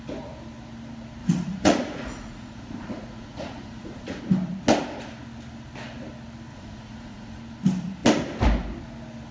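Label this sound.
softball bat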